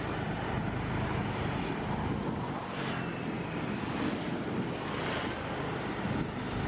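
INKA battery tram (battery electric multiple unit) running past on the track: a steady rolling noise of steel wheels on the rails, with no diesel engine note.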